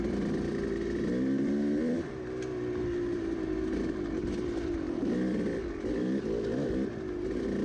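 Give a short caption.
Dirt bike engine heard up close from the bike, revving up and falling back again and again as the throttle opens and closes.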